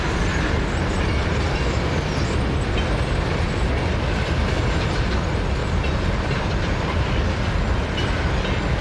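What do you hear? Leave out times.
Empty grain hopper cars of a long freight train rolling past at a steady speed: a continuous rumble and clatter of steel wheels on the rails.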